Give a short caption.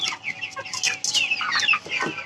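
A flock of Vanaraja chickens, mostly hens, clucking and calling continuously, many birds at once.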